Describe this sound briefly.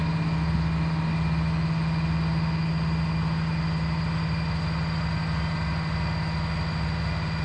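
Steady low mechanical hum with a low, uneven throb underneath, like an engine idling or workshop machinery running.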